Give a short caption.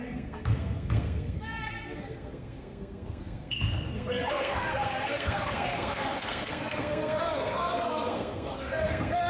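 A basketball bouncing on a hardwood gym floor a few times.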